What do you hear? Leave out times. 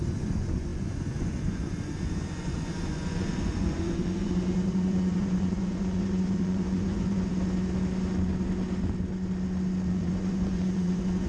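Racing kart engine at full race pace, heard from on board.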